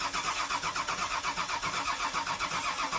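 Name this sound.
excavator engine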